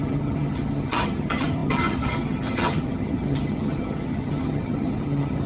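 Sandwich shop background noise: a steady low hum with a few short, sharp clatters, the loudest about half a second in and another about two and a half seconds in.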